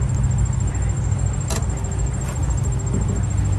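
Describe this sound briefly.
A steady low hum from an unseen motor under a steady high-pitched insect buzz, with a few faint clicks and taps.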